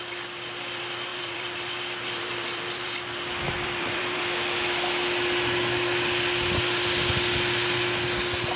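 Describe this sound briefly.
Dental lab handpiece running at a steady high-pitched whine while its bur grinds and smooths a metal alloy casting.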